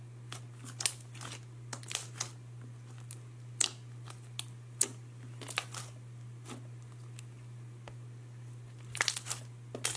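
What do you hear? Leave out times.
Hands kneading and pressing a thick slime, making irregular sharp pops and clicks as air bubbles burst.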